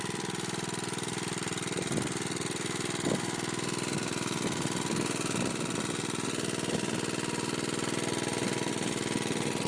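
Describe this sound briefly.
Nibbi AE 11 two-wheel tractor's Lombardini Intermotor LA400 engine running steadily under load, pulling a single-furrow plough through turf.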